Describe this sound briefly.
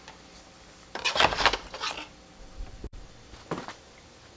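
Handling noise as a camera is picked up and moved across a cluttered workbench.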